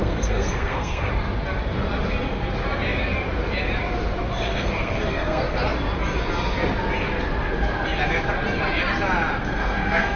Laoximen Station, Shanghai - in the station
Walking through the station, Conversion to another subway line, On the platform waiting for the train, Binaural recording, Zoom H6+ Soundman OKM II